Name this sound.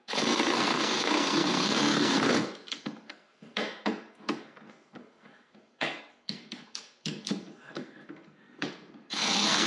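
power drill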